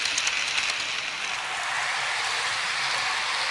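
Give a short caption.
Model trains rolling along the layout's track: a steady rushing hiss of small metal wheels on the rails.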